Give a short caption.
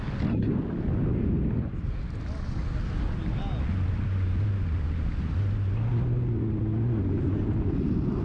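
Wind buffeting a pole-held action camera's microphone on a tandem paraglider as it launches and flies: a loud, rough low rumble that swells and eases.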